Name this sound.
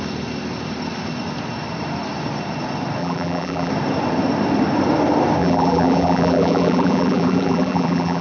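vehicle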